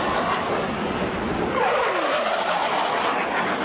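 Fighter jet making a low, fast pass: a loud, steady roar with a whine that drops sharply in pitch about two seconds in as the jet goes by.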